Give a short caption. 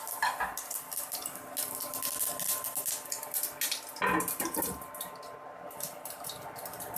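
Whole mustard seeds spluttering and popping in hot oil: quick, irregular crackles that come in clusters.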